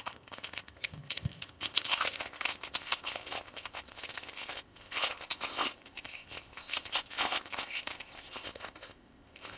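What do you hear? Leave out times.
Foil wrapper of a 2022 Donruss Optic Football retail trading-card pack being torn open and crinkled by hand.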